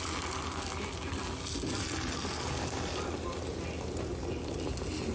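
Beaten eggs mixed with cottage cheese frying in a cast iron skillet with a soft, steady sizzle, a silicone spatula pushing through them.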